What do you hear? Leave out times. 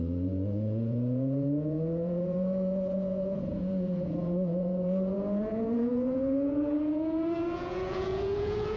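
Kawasaki sport bike engine holding a steady low pitch.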